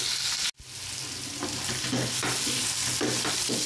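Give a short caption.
Liver and onions sizzling in a metal pan on a gas burner, with a spoon scraping and knocking against the pan as the mixture is stirred.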